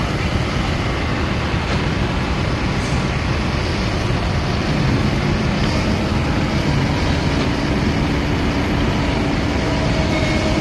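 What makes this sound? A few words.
excavator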